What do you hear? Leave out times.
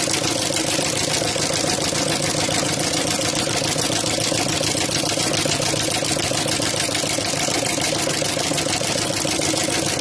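Chain-stitch embroidery machine running continuously at a fast, even stitching rhythm as it sews a chain-stitch pattern into cloth.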